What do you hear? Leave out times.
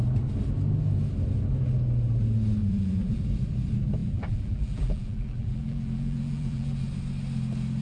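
Infiniti coupe's V6 engine heard from inside the cabin as the car pulls away through the gears of a manual gearbox.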